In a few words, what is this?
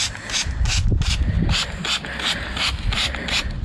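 spray bottle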